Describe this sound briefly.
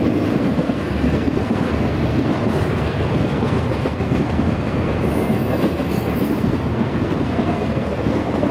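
Freight train's trailer-carrying intermodal spine cars rolling past at speed: a steady rumble and clatter of steel wheels on the rails.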